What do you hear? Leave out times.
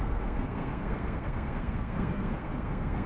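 Motorcycle engine running on the move, under heavy wind rumble on the action camera's microphone.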